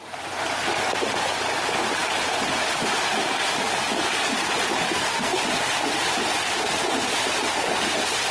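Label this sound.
horse splashing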